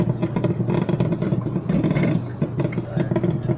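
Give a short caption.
Drip coffee maker brewing, gurgling and sputtering steadily with many small crackling pops. The brew cycle is almost finished.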